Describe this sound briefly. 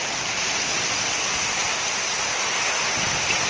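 Heavy downpour: a steady rushing hiss of rain pouring onto the ground and roofs, with no break or single loud event.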